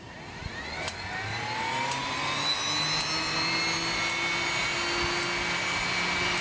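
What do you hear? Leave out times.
Home-built turbojet engine starting.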